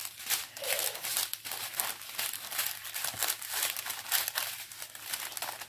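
Diamond painting canvas with its plastic cover film being refolded by hand: a steady run of crinkling and rustling.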